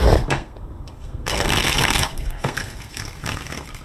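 A deck of tarot cards being shuffled by hand: short papery slides and taps, with a louder rapid flutter of cards about one and a half seconds in that lasts under a second.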